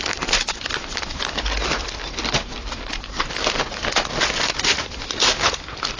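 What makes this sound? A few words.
packing paper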